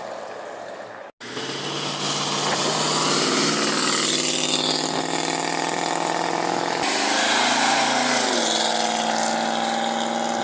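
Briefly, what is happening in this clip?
American V8 car engines in several cut-together clips, pulling away and accelerating.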